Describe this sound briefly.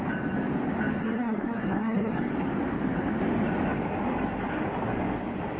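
HO-scale model Rio Grande diesel locomotive and cabooses passing, with a steady running rumble.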